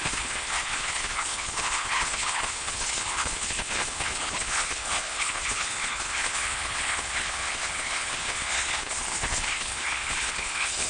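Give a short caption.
Pressure washer jet hissing steadily as it blasts water onto a drum brake's shoes, wheel cylinder and hub, with water splashing off the parts.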